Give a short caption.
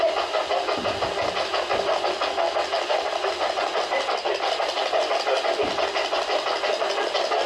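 Spirit box (radio-sweep device) scanning rapidly through stations, giving a steady, fast, even chopping of radio static.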